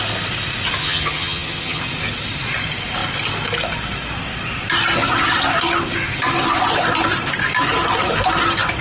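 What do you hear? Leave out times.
Hot tempering in an aluminium pot sizzling as gram-flour and yoghurt batter is poured in.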